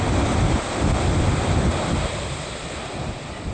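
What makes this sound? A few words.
ocean waves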